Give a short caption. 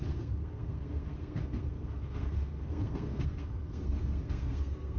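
81-717.5 metro train running at speed, heard from the driver's cab.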